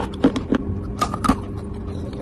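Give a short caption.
Close-miked crunching and chewing of clay pipe pieces.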